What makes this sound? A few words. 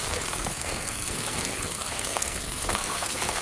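running water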